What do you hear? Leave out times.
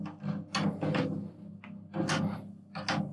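Drum keys turning the tension rods of a snare drum a quarter turn at a time to tighten the top head: a run of irregular metal clicks and creaks as each rod is turned.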